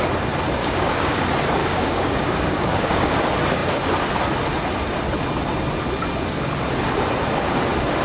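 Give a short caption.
Steady low rumble of the helicopter destroyer JS Izumo's machinery as the ship passes close by under way, mixed with the wash of water along the hull and wind on the microphone.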